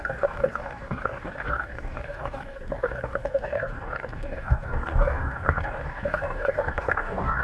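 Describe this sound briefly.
Muffled water noise picked up by a camera held under the surface: a steady gurgling rush of water over the housing. It starts suddenly as the camera goes under.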